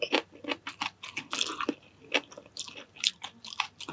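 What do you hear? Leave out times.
A person chewing and biting food close to the microphone, with crunching and many sharp, irregular mouth clicks.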